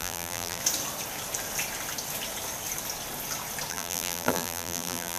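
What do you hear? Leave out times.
Kitchen tap running steadily as pieces of pork are rinsed by hand under the stream.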